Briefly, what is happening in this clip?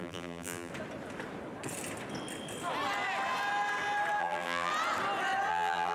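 Fencing hall during a halt between touches: scattered sharp clicks and taps from bouts on nearby pistes over a background of voices.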